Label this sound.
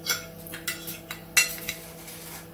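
cutlery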